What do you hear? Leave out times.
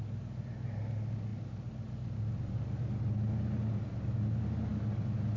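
A Nissan Titan pickup's V8 engine running at low speed under load as the truck crawls up a rock ledge off-road.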